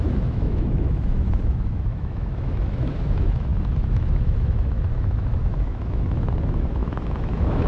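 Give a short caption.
Wind buffeting the helmet camera's microphone during a descent under an open parachute canopy.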